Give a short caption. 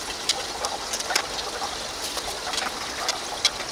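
Kitchen tap water running into a sink, turned on and off several times, with scattered clinks and knocks of dishes or utensils over a faint steady hum.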